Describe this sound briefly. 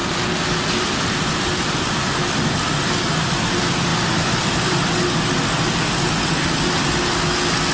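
Diesel farm tractor engine running steadily at low revs as the rail-mounted tractor tows cable-drum trolleys along the track, heard inside a concrete railway tunnel.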